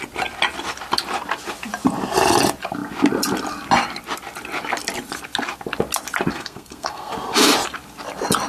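Wooden spoons clicking and scraping against glass bowls, with close slurping of cereal and milk; near the end a loud slurp as the bowl is tipped up to drink the last of the milk.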